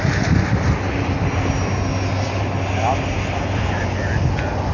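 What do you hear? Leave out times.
Steady wind noise on the microphone in open air, with faint murmured voices and a few soft handling bumps.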